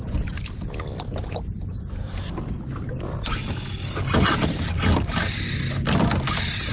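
Water sloshing against a plastic fishing kayak on the open ocean, under a steady low wind rumble on the microphone. Several sharp knocks and splashes come between about three and a half and six seconds in, the loudest near the end of that stretch.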